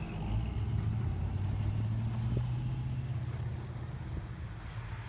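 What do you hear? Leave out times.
A 1972 Chevy K20's 350 small-block V8 with a four-barrel carburetor is started cold.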